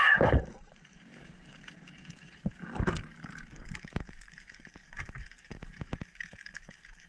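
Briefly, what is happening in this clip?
Splashing and water rushing past the mask and camera as a snorkelling spearfisherman ducks under.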